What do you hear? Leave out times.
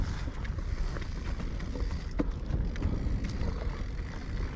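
Mountain bike ridden down a dirt forest singletrack: tyres rolling over the trail under a constant low rumble of wind on the microphone.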